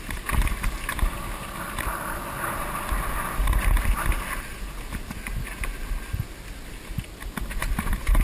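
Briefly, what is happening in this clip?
GT Peace 9'r steel hardtail mountain bike rolling over a rough dirt trail, tyres on dirt and loose rock, with sharp knocks as it hits bumps.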